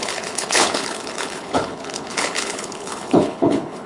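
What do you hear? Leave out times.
Candy packaging crinkling and rustling as it is torn open by hand.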